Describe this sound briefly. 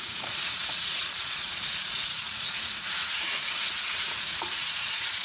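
Chicken drumsticks frying in oil in a non-stick electric skillet: a steady sizzle with constant small crackles and spits. A few sharper clicks stand out, as wooden chopsticks tap the pan while turning the pieces.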